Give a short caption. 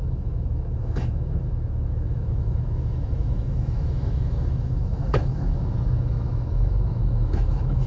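Low, steady car-cabin rumble from a Toyota Corolla waiting in traffic.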